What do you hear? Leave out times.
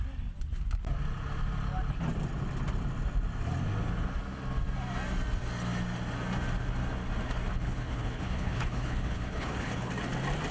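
Kubota rice combine harvester's diesel engine running loud and steady.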